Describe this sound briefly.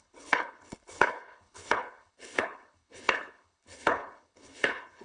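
Chef's knife slicing a raw peeled sweet potato into rounds on a wooden cutting board.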